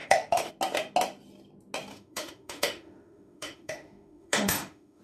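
A utensil scraping and tapping inside a hand-blender's chopper bowl, knocking garlic paste out into a glass mixing bowl: a quick run of clicks and clinks, then one louder knock with a short ring about four and a half seconds in.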